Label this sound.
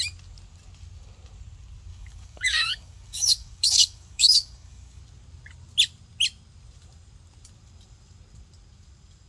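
monkey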